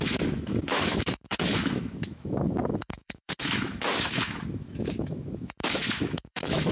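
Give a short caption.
Rifles firing rapid-fire along a match firing line.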